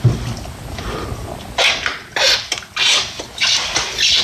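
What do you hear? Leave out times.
Soapy, lathered hands rubbing, wringing and squishing together close to the microphone.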